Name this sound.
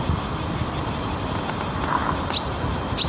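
barn swallow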